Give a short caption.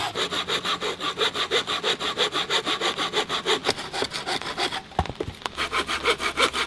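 Hand saw cutting through a bark-on wooden pole with quick, even back-and-forth strokes.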